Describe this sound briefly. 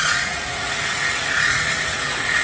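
Power tool working on a car's exhaust system under a lift.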